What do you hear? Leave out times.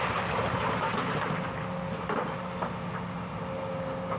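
Hydraulic excavator's diesel engine running steadily with a held hum while it tears down a brick wall, broken by several bursts of bricks and debris crashing and clattering down.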